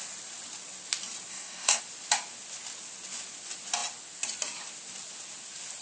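Dry red chillies frying in a little oil in a small pan, with a steady sizzle. A steel spoon scrapes and clinks against the pan several times as they are stirred.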